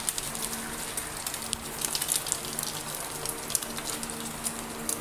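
Milk-and-egg-soaked bread slices sizzling and crackling in ghee on a hot flat pan, over a faint steady hum, with a brief louder sound near the end.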